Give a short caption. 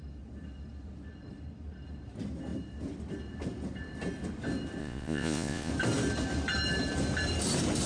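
CP local freight train led by an EMD GP38-2 diesel locomotive.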